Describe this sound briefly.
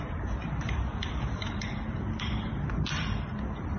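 Scattered light plastic clicks and scrapes of a blue 16 A industrial plug being assembled by hand: the cable-gland cap is screwed on and a housing screw is tightened with a screwdriver.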